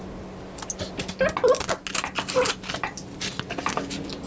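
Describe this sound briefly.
Irregular clicks, clinks and rattles of hand tools and copper pipe fittings being handled during plumbing work.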